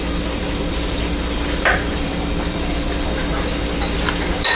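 A few light clinks of tableware while eating: one right at the start, a fainter one about one and a half seconds in, and a sharper ringing one near the end, over a steady low hum.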